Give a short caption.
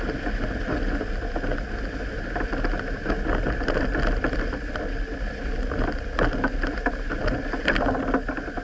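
Off-road vehicle driving along a bumpy dirt field track: a steady engine-and-road noise with many rattles and knocks from the jolts.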